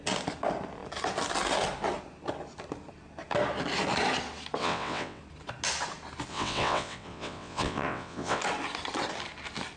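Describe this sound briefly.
Cardboard takeaway pizza and garlic-bread boxes being handled and opened by hand.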